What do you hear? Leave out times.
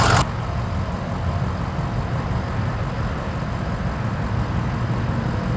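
Ford F-550 service truck's engine idling steadily. Its level jumps at several edits.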